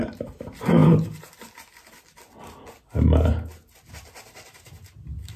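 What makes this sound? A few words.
laughter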